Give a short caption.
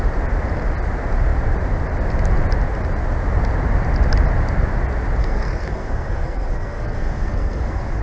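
Wind rumbling on an outdoor nest-cam microphone, rising and falling in gusts, with a few faint ticks.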